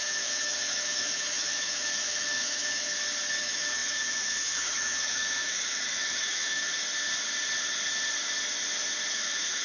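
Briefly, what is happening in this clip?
Band saw machine running steadily: an even, loud hiss with a faint steady whistling tone through it.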